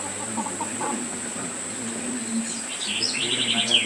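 Outdoor rural ambience of birds calling, with a quick, rapidly repeated chirping trill about three seconds in that ends on a falling note, over a steady high-pitched insect drone.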